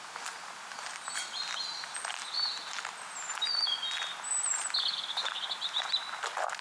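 Small birds chirping faintly with short, high calls, some gliding in pitch, over soft, irregular footsteps of a person walking.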